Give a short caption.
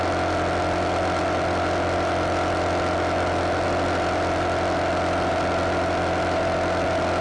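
RPS Hawk 250's single-cylinder four-stroke engine running through a de-catted Honda CRF230 exhaust as the motorcycle cruises at a steady road speed, heard close from the handlebars.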